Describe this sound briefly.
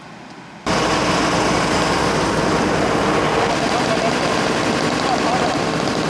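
Several short stretches of indistinct outdoor sound.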